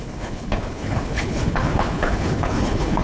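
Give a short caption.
Chalk writing on a blackboard.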